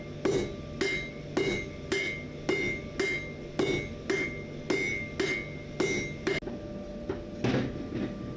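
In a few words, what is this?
hammer on anvil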